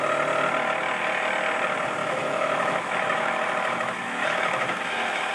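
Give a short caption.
Reciprocating saw running and cutting into a projection TV cabinet: a steady motor whine with the blade's rattle, the pitch dipping now and then under load.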